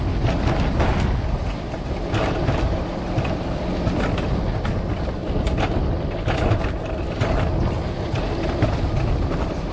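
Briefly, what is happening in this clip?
Alpine coaster sled running along its metal track: a steady low rumble from the wheels, with irregular sharp clicks and rattles throughout.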